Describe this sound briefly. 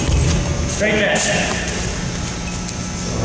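Indistinct talk of a few people in a large, echoing gym hall.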